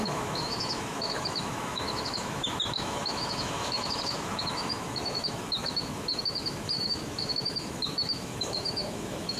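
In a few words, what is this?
chick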